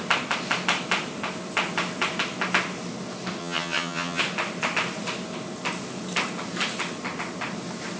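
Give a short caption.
Chalk writing on a chalkboard: quick clusters of taps and scratches, with short pauses between words, over a steady electrical hum in the room.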